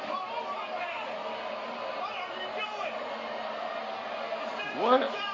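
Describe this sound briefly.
Televised pro-wrestling match heard through the TV speakers.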